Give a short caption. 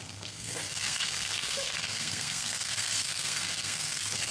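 Sliced onions sizzling in hot oil in a wok with garlic and dried chillies.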